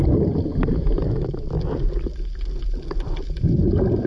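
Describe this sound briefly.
Scuba diver's regulator breathing heard underwater.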